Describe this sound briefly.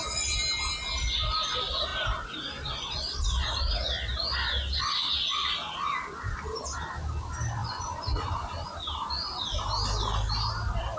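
Many small birds chirping and calling at once, a busy chorus of short, quickly repeated high notes, with a faint low rumble underneath.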